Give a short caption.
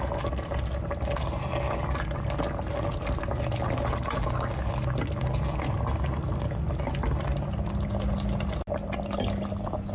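Wooden spatula stirring tomato paste through a pot of simmering beef stew: wet stirring and sloshing of the broth, with frequent light knocks of the spatula against the pot.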